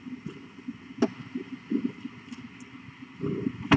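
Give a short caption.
Soft rustling and scattered small clicks from cats and kittens moving and grooming on a fleece bed.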